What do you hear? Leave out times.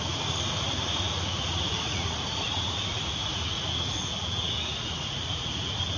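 A steady high-pitched chorus of calling insects, wavering slightly, over a soft outdoor hiss.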